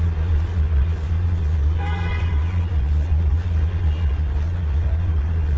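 A short vehicle horn toot about two seconds in, over a steady low engine drone.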